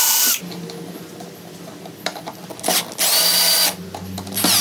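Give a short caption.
Electric drill/driver running in a series of trigger bursts while working screws in a small wooden block.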